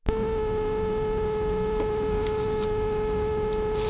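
A steady electrical hum at a constant mid-high pitch with overtones, over a bed of low noise. It starts abruptly just after the beginning and is a little louder for the first half second. A few faint clicks come near the middle, along with paper being handled.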